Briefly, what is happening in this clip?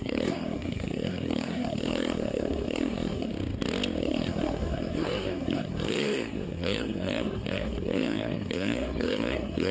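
Dirt bike engine ridden hard, revving up and down with the throttle, with clatter and knocks from the bike over the rough sandy trail.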